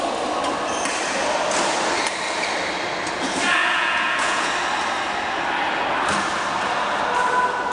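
Din of a busy indoor badminton hall: sharp racket strikes on shuttlecocks every second or so over a constant echoing wash of distant voices and play.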